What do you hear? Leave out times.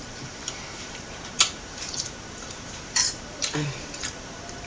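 A handful of separate sharp clicks and taps: a fork on a plate as grilled fish is picked apart, along with small mouth sounds of eating. A faint, fast and even ticking runs underneath.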